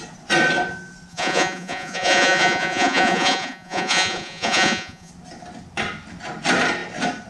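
Cast aluminium spacer plate clinking and scraping against upright metal bars as it is worked into position by hand, in irregular clattering bursts. There is a brief ringing note about half a second in and a couple of sharper knocks around the middle.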